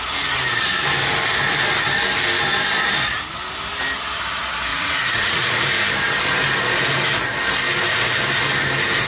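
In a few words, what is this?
power tool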